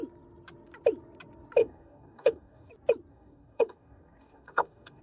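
Watercock (kora) calling: a steady series of short, low, falling notes, about one every two-thirds of a second.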